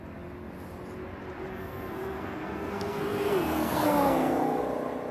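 Sports car passing at speed on a race track: its engine note grows louder as it approaches, peaks about three and a half seconds in, and drops in pitch as it goes by.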